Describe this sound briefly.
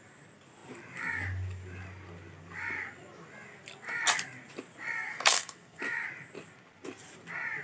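Crisp roasted papad bitten and crunched.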